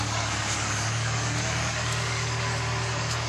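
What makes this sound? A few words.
backhoe engine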